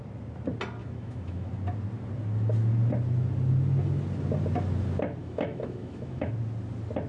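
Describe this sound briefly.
Irregular metallic clinks, knocks and scrapes of hand tools and metal parts in a car's engine bay as an old alternator is worked loose.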